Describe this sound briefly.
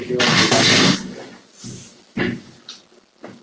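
Scattered knocks, clicks and clatter of people moving about and handling a stepladder and a four-foot level, with a few bursts of indistinct voices.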